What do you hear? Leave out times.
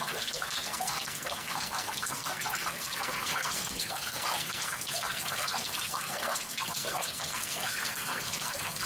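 Water dripping and trickling inside a cave, echoing: many quick drips over a steady faint trickle.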